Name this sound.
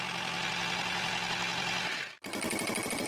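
tractor engine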